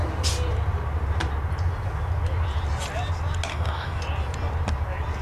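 Outdoor ballfield ambience: faint spectator voices over a steady low rumble, with a sharp pop about a second in as the pitch smacks into the catcher's mitt, and another lighter click a couple of seconds later.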